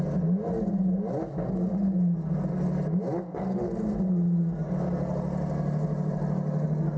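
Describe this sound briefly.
Ferrari LaFerrari FXX K's naturally aspirated V12 idling, blipped repeatedly in short revs that rise and fall back.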